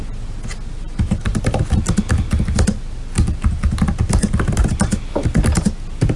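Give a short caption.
Typing on a laptop keyboard.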